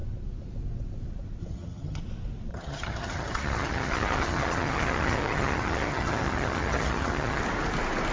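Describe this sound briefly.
Audience applauding.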